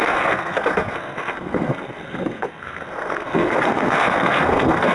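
Gusty wind buffeting the microphone of a camera mounted on an RC yacht's deck, loud and rushing in gusts: strong at the start, easing off, then building again past the middle. A few short sharp ticks come through it.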